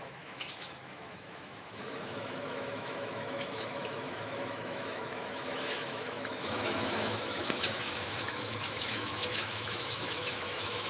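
Water running from a tap into a sink as a raw chicken is rinsed under it. The flow grows louder about one and a half seconds in and again about six and a half seconds in.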